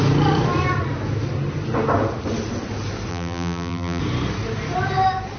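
Busy roadside ambience: a steady low rumble of traffic, with people talking briefly now and then.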